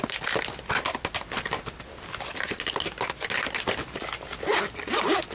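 Plastic makeup bottles and compacts clicking and knocking against each other as they are rearranged inside a HOYOFO makeup train case, then the case's metal zipper pulled shut.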